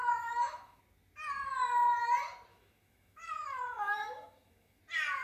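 Domestic cat meowing four times, each meow drawn out to about a second, with short pauses between.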